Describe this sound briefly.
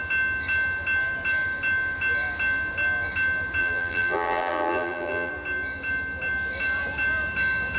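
Amtrak GE P42DC diesel locomotive blowing its horn in the grade-crossing pattern as it approaches: two long blasts, a short one.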